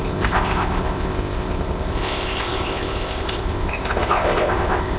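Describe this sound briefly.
A mouthful of white wine being sipped and slurped with air drawn through it, as tasters do.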